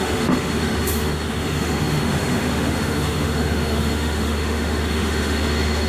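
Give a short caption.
Steady low mechanical hum under general street noise.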